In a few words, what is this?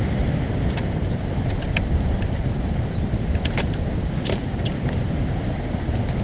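bird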